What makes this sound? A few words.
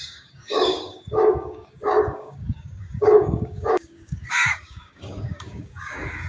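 crow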